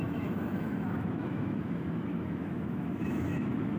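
Steady low background rumble with no speech, fairly quiet and unchanging throughout.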